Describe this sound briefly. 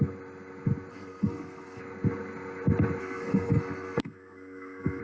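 Soft, irregular low thumps, about nine of them, over a faint steady electrical hum.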